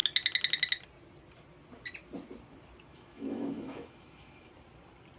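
Lovebird giving a loud, fast burst of sharp, high chirps, about a dozen a second, lasting under a second, then a few faint short calls and a softer, lower sound a little later.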